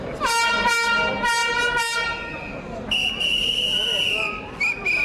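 A handheld air horn blown in four quick blasts, then a higher-pitched toot held for about a second and a half and two short toots, over crowd chatter.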